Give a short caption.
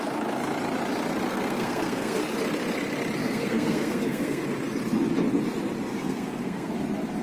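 Mahindra 585 DI tractor's four-cylinder diesel engine running as it drives by pulling a loaded trolley, with the trolley body rattling as it passes close.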